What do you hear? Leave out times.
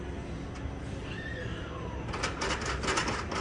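Steady low shop background hum.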